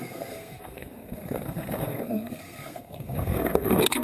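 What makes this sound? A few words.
air bubbles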